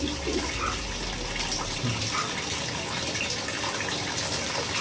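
Steady rush of running water, as from a garden rock-wall water feature pouring into its pond.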